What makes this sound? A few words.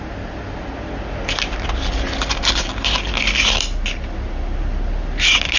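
plastic packaging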